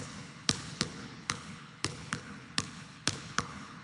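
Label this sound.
basketball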